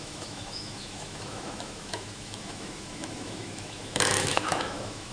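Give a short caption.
Plastic cable tie being pulled tight.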